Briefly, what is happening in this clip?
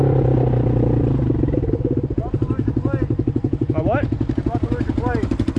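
Kawasaki KLR250's single-cylinder four-stroke engine running as the dirt bike is ridden along a trail.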